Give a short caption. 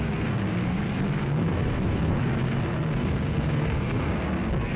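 Battery-powered drone's motors and propellers running in flight, heard close from the drone's own camera: a loud, steady rush of propeller noise with a whine whose pitch keeps wandering up and down as the motors change speed.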